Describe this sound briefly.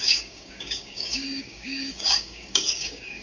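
Spatula stirring potato pieces frying in oil in a pan, clinking and scraping against the metal at irregular intervals over a steady frying hiss.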